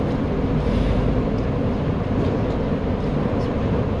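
Steady low rumble of background room noise, without any distinct events.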